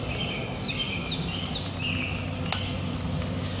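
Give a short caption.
Several songbirds singing and chirping, their short calls overlapping.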